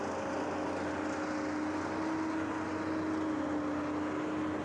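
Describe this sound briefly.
Case IH sugarcane harvester running under test as it drives.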